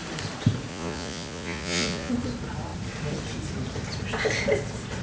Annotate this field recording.
Engineering sound memory manipulator and dear neighbour of DER KANAL, Baignoire, performs live from in to the outside making us look like dreaming sheep, so much did it astonish to travel in sonic spheres like these.